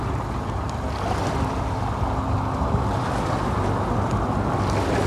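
Boat motor running steadily with a low hum, over a rush of water and wind.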